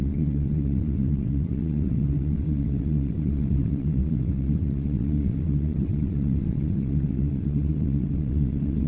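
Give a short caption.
Boeing 737-800's CFM56-7B turbofan engines at climb power just after takeoff, heard inside the passenger cabin as a steady low rumble with no change in pitch or level.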